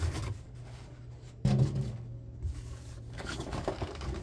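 Packaging rubbing and scraping as a plastic mini exercise bike is worked out of its white moulded insert and cardboard box, with a sudden louder scrape about one and a half seconds in.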